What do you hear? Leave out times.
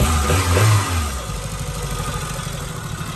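A 1995 Suzuki Jimny Sierra's 1.3-litre eight-valve four-cylinder engine idling with an even pulse, its valves freshly adjusted.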